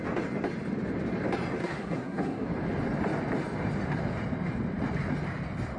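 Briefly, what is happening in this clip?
Freight wagons (tank cars) rolling past at close range, the wheels clicking over the rail joints in a steady run.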